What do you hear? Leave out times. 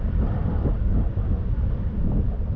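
Rolling noise of a bicycle on a paved path mixed with wind rushing over the GoPro's microphone, a low steady rumble that swells several times.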